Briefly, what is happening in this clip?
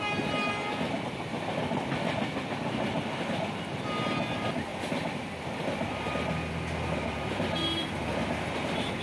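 Indian Railways express train passing.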